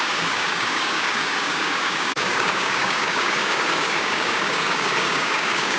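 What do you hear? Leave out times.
Small mountain stream running over stones: a steady rush of water.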